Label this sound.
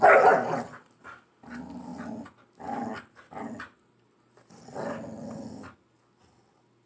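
dog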